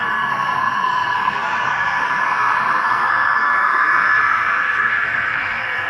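H0-scale model freight train behind a model ÖBB class 2043 diesel locomotive rolling past on its track: a steady rushing of wheels on the rails with a thin, steady high whine over it. It swells to its loudest about three and a half to four and a half seconds in as the wagons pass closest, then eases off near the end.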